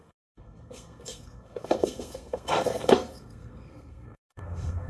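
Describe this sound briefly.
House cats meowing and yowling in short, separate outbursts.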